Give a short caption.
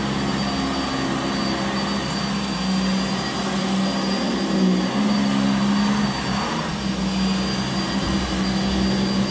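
Sanitaire SC679J upright vacuum cleaner running on carpet: a steady motor whine and hum, the pitch dipping and shifting a few times as the nozzle is pushed and pulled across the pile.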